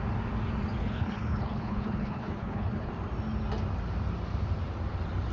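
Steady low outdoor background rumble with a faint steady hum that fades out about two-thirds of the way through; no distinct event.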